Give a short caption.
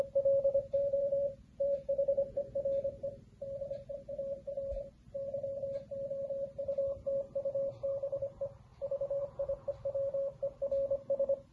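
Morse code beeps from a smartphone's GGMorse app.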